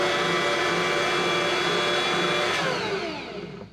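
Bosch stand mixer's motor running steadily with its dough hook stirring a watery mix of oats, butter and hot water, then switched off about three seconds in, its whine falling as the motor winds down.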